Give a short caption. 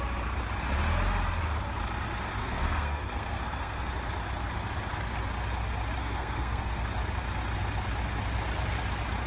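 MTA city bus engine running with a heavy low rumble as the bus pulls past close by.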